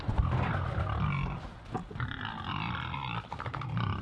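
Pigs grunting, with a louder, higher-pitched call lasting about a second from about two seconds in, and a shorter one near the end.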